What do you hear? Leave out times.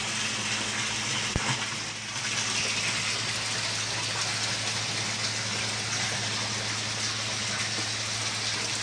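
A stream of water pouring steadily from a PVC pipe into an aquaponics fish tank, splashing onto the water surface, with a low steady hum underneath.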